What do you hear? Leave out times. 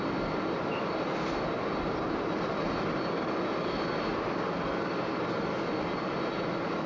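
Jet engines of a Japan Airlines Boeing 767 as it lands and rolls out on the runway.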